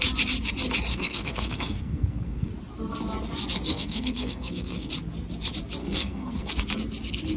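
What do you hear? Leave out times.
A soft toothbrush scrubbing a pig's teeth.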